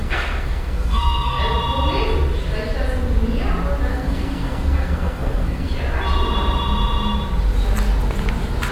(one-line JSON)
{"title": "cologne, marienburg, dentist waiting room", "date": "2011-11-16 15:26:00", "description": "Inside a dentist's waiting room. The sound of people talking in a reverbing room atmosphere, beeping signal from a machine, telephone and doorbells, the receptionists talking to patients, a patient leaving.\nsoundmap nrw - social ambiences and topographic field recordings", "latitude": "50.89", "longitude": "6.97", "altitude": "56", "timezone": "Europe/Berlin"}